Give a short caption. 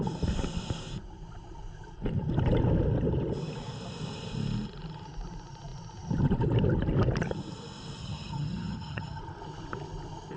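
A scuba diver breathing through a regulator underwater: a hissing inhale through the regulator.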